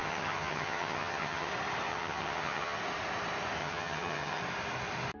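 Hair dryer blowing, a loud, steady rush of air that stops abruptly near the end.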